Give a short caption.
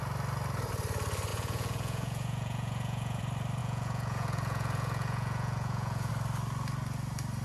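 An old garden tractor's engine runs steadily under load as the tractor pushes into a pile of tree-trunk sections. Its note dips briefly a couple of times.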